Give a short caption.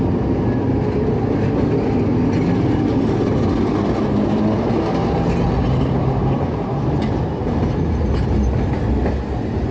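Alexandria Raml tram cars running past at close range: a steady rumble and rattle of wheels and bodies on the track, with scattered clicks and clacks over the rails.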